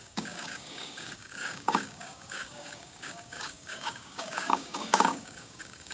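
Hands handling slime and clear plastic cups: a string of soft clicks and squishy sounds, louder about two seconds in and again around five seconds in.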